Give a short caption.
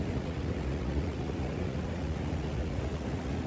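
Steady rushing noise of a fast, rocky mountain stream, with no break or rhythm in it.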